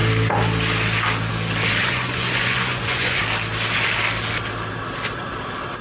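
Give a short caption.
Food sizzling in a pan while it is stirred.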